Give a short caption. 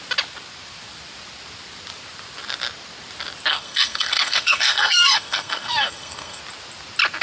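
Red-breasted parakeets giving harsh squawking calls in bouts with short pauses between them. The busiest stretch.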